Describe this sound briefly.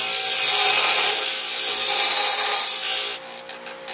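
Small bench grinder's abrasive wheel grinding the steel of a sawmill bandsaw blade to sharpen it: a harsh, steady grinding hiss over the motor's hum.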